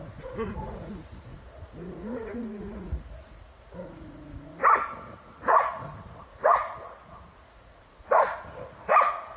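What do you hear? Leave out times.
Young Styrian coarse-haired hound barking at wild boar.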